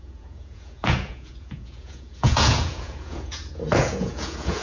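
Handling of a cardboard shoebox and packaging: three separate knocks about a second apart, the loudest about two and a half seconds in, with softer handling noise between them.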